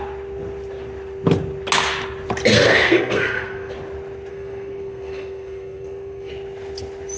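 Electric pottery wheel running with a steady motor hum while a vase neck is thrown on it. A few short, louder noises break in between about one and three seconds in.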